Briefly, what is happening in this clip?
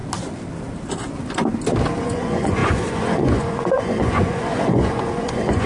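Vehicle noise.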